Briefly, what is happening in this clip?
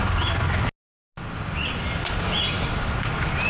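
Outdoor ambience with short, high bird chirps and a few light clicks.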